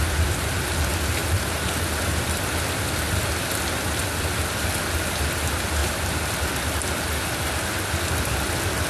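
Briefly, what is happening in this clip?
Heavy rain falling on a wet street and pavement: a steady, even hiss of downpour.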